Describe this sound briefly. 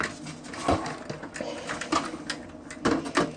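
Front panel of a Sony TC-KE400S cassette deck being handled and pushed onto the chassis: a few separate knocks and clicks as it is seated into its notches.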